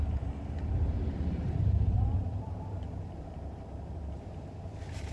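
A car passing by outside, heard from inside a parked vehicle: a low rumble that swells about one and a half seconds in and then fades away.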